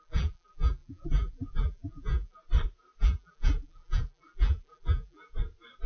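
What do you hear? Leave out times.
Kapalabhati yoga breathing.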